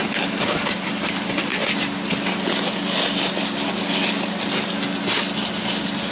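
Steady electrical hum of a small milk-house fan heater running, with scattered light clicks and taps of someone moving about and handling things, and a brief rustle near the end.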